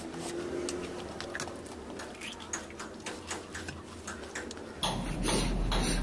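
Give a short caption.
Small crisp cracks and clicks of fried puri shells being broken open with the fingers, mixed with close chewing.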